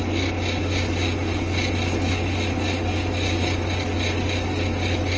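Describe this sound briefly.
Table knife spreading a soft filling over rolled-out bun dough: faint, repeated scraping strokes, over a steady low hum.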